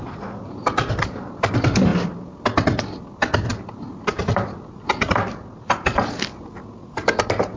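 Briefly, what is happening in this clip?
Hand-pushed wood-carving gouge cutting into a wooden bead molding.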